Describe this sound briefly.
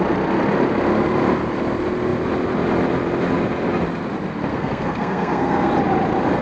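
Racing go-kart's motor heard from onboard, running steadily at speed, its pitch dipping and rising again several times.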